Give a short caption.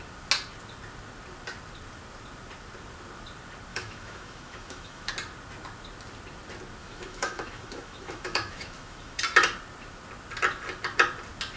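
Irregular clicks and clinks of small metal parts being handled by hand at a ceiling fan's motor hub, some sharper than others, in uneven clusters with short pauses.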